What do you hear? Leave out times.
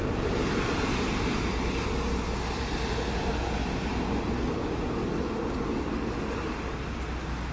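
Steady rainy-day street ambience: a constant low traffic rumble under an even hiss of rain and wet road noise, with no single distinct event standing out.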